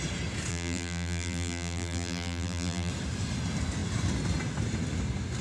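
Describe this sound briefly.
Freight train's tank cars and wagons rolling past close by at speed.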